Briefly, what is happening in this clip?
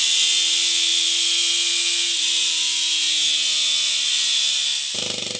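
BMW G 310 R's single-cylinder engine through its stock exhaust, its pitch climbing in four successive pulls that each dip briefly before the next, each pull longer than the last, like a motorcycle accelerating up through the gears.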